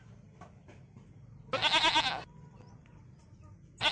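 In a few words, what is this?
farm animal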